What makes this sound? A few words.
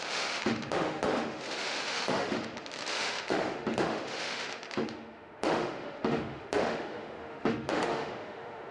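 firework cake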